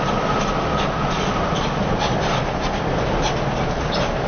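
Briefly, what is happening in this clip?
Cabin noise inside a coach bus running at highway speed: a steady engine drone and road rumble.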